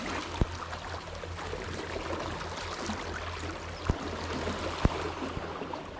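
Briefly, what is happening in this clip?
Small sea waves washing and lapping against a rocky shoreline, over a steady low hum, with a few sharp clicks.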